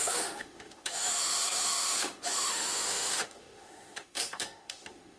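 Sony SL-HF400 Betamax deck unloading and ejecting its tape: a motor-and-gear whirring in three runs over about four seconds, then a few clicks as the cassette housing lifts the tape. The mechanism runs with no grinding, its broken cassette housing part replaced.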